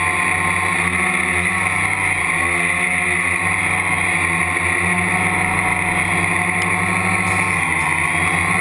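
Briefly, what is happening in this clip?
Quadcopter's electric motors and propellers running, heard from the on-board camera.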